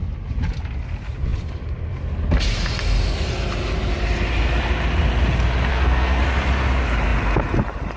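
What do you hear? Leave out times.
A vehicle on the move.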